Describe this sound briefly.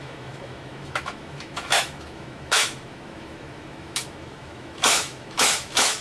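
Maruzen MP5K gas airsoft gun, charged with top gas, firing.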